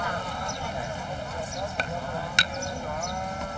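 Indistinct background voices of a street crowd murmuring, with a single sharp click a little past the middle.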